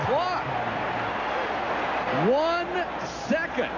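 Basketball arena crowd noise, with voices calling out over the din; one voice rises and falls loudly about two and a half seconds in.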